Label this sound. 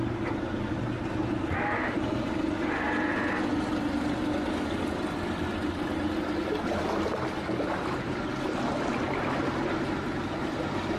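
outboard motor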